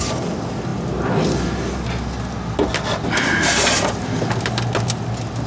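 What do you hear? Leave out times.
Ratchet and slotted oxygen-sensor socket working a rust-seized rear (downstream) oxygen sensor in the exhaust pipe of a 1996 Volvo 850: a few short metal clicks.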